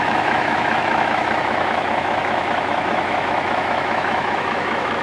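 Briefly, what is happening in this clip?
Kenworth T800's freshly rebuilt Cummins N14 Select Plus inline-six turbo diesel idling steadily at close range, heard in its engine bay.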